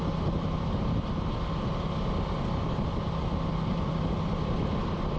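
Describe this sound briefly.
Small motorbike engine running steadily on the move, with road and wind noise.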